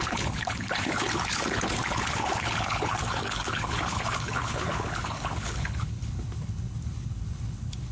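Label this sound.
water splashing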